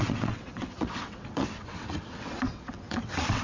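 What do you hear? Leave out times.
Bubble wrap rustling and crinkling as a hand digs through a cardboard box, with irregular knocks and scrapes against the cardboard.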